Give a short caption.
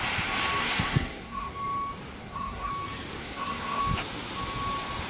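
Bottom-dump semi truck reversing.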